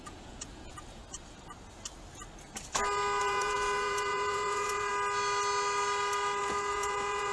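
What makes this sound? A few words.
car horn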